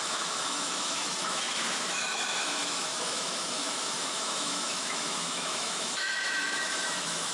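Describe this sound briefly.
Steady hiss of gym room noise.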